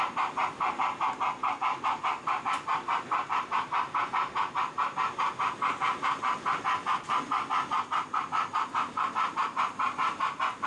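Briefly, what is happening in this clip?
OO gauge model BR Standard Class 9F steam locomotive's sound decoder playing through its small on-board speaker as it starts a train.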